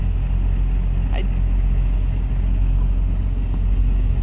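Steady low rumble of outdoor background noise, with one short falling whistle about one and a half seconds in.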